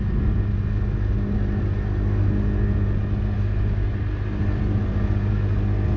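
Outboard motor running steadily at cruising speed, a constant low hum with no change in pitch, over water rushing along the hull of a small fishing boat.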